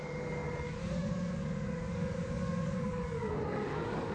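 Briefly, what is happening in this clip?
iFlight Nazgul Evoque F5 5-inch FPV quadcopter's brushless motors and propellers whining, the pitch rising and falling with the throttle.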